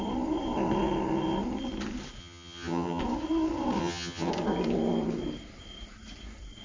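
Kittens growling while fighting over a piece of food, a warning growl over a prized morsel. There are three long, drawn-out growls with short breaks between them, one rising and falling in pitch, then a lull, and another growl starts near the end.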